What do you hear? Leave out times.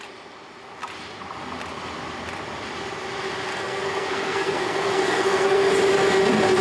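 A freight train hauled by an EH200 electric locomotive approaches, growing louder.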